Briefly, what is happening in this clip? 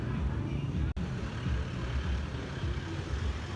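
Street traffic.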